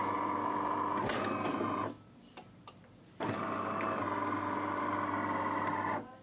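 De'Longhi Magnifica automatic espresso machine's water pump running with a steady hum during its heat-up cycle. It stops about two seconds in, starts again about a second and a half later and runs until shortly before the end. A sharp click comes about a second in.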